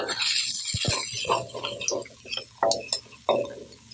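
Garlic, ginger and chopped peppers sizzling in a hot, oiled seasoned wok, with a wooden spatula scraping and tapping against the pan as they are stirred. The sizzle starts suddenly and fades after about two seconds, leaving scattered scrapes and taps.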